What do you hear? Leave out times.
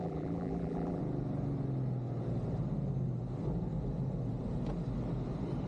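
6.4-litre HEMI V8 with long-tube headers and a Corsa exhaust, heard inside the cabin while driving.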